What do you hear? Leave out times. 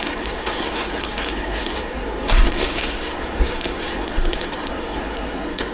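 Clear plastic bag crinkling in short, scattered bursts as a packaged jersey is handled.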